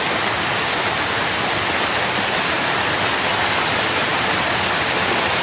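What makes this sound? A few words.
waterfall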